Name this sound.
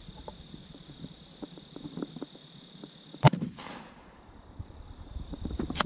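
shotgun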